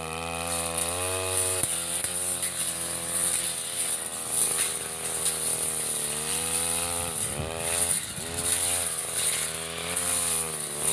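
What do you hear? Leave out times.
Backpack brush cutter engine running at high speed as it cuts thick grass, its pitch wavering up and down under the changing load.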